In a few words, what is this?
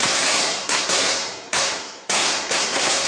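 firecracker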